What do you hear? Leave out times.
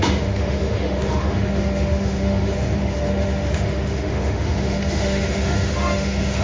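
Fried rice sizzling in a large hot pan as soy sauce is poured over it, a steady frying hiss over a constant low hum.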